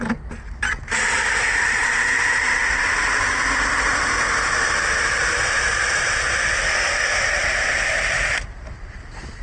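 A few clicks, then water from a garden hose spray nozzle jetting into an upturned plastic bottle sunk in the soil as a watering funnel: a steady rush of spraying water that cuts off suddenly near the end.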